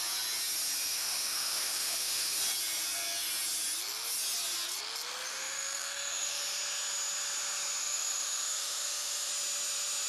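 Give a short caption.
Angle grinder cutting through the steel bars of an IBC tote cage. The motor whine sags in pitch each time the disc bites into a bar and climbs back as it frees, over several cuts in a row, with a few brief louder grinding moments.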